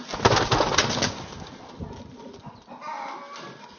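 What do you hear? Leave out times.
Old Polish homing pigeons in their loft pen.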